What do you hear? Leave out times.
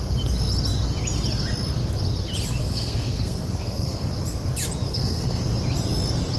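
Several birds give scattered short chirps and calls. Under them runs a steady, regular high-pitched pulsing chirr, like insects, and a continuous low rumble on the microphone.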